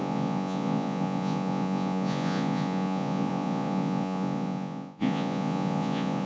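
Steady background noise of room ambience with a faint hum in it. It fades and cuts out abruptly for a moment near the end, then resumes unchanged.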